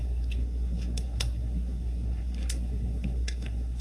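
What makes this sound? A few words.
circuit board handling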